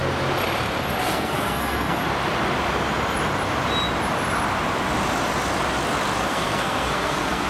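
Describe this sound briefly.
Steady heavy road traffic on a multi-lane city road, tyres and engines together.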